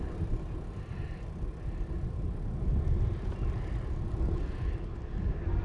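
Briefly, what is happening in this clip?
Wind buffeting the microphone of a camera on a moving bicycle, a loud uneven low rumble, with some tyre noise from the paved path under it.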